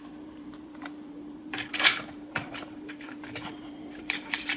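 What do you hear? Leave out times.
Light scattered clicks and scrapes of a Märklin BR 216 model locomotive being handled and turned around by hand.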